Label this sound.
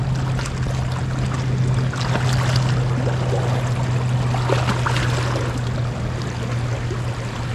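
waves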